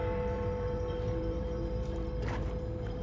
Big Ben Chiming 30 Times - Westminster, London, UK - Big Ben Chiming 30 Times
This rare occurrence happened on the first day of the 2012 London Olympics at 12 minutes past eight in the morning, exactly 12 hours before a Red Arrows fly by at the Olympic Park at 20:12 hours. (The official ceremony started at 21:00).
27 July 2012